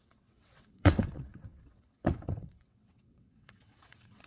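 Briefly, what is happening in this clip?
Sawn firewood rounds dropped one at a time into a plastic wheelbarrow tub.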